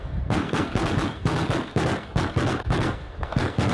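Rapid gunfire: loud sharp shots following one another several times a second in uneven clusters, with short gaps between them.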